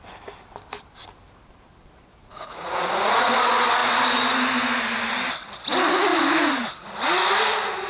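Fixed-pitch 3D quadcopter's Redcon 2217 2200 KV brushless motors with 8045 propellers, on a 4S LiPo, spinning up to a loud buzzing whine about two and a half seconds in and holding it for about three seconds. The motors then cut out and come back in two more surges with wavering pitch, stopping shortly before the end. A few light clicks come before the motors start.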